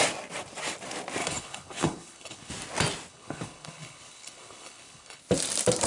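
Packing foam being pulled and worked out of a cardboard printer box by hand: rustling and scraping, two sharp knocks about one and a half and two and a half seconds in, and another short burst of scraping near the end.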